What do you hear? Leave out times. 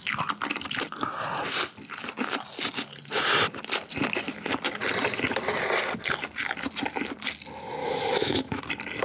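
Close-miked eating sounds of spicy cup ramen.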